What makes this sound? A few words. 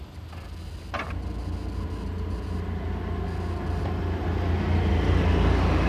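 engine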